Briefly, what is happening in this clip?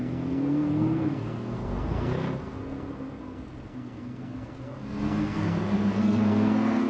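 McLaren twin-turbo V8 engines running at low speed with repeated throttle blips that rise and fall in pitch.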